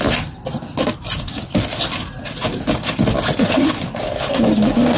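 Cardboard packaging being handled: an inner carton sliding and scraping out of its outer box sleeve, with irregular rustles and light knocks of cardboard.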